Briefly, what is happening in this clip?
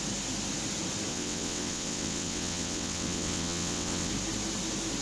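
Machinery of a waste-plastic PP/PE separating line running continuously, a steady mechanical drone with a strong high hiss and no change in level.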